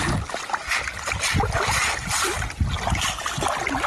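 Water splashing and sloshing around a person wading waist-deep, in irregular splashes.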